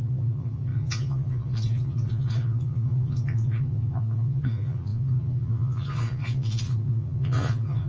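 Hands working a juicy orange: scattered wet squishes and small clicks, a sharper one about seven seconds in, over a steady low hum.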